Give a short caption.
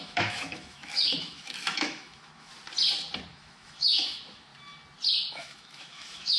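Metal clicks and knocks of a wrench on bolts as the broom arm's drive flange is bolted back up, coming in irregular bunches. A small bird chirps over it in a steady series of short high notes.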